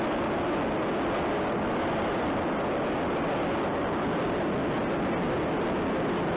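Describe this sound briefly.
Moscow Metro train running at speed through a tunnel, heard from inside the car: a loud, steady noise of wheels on rails.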